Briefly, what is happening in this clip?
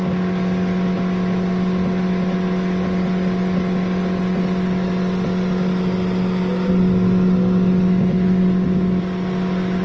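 Outboard motor driving a fishing boat under way, a steady drone.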